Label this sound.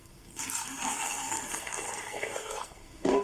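liquid pouring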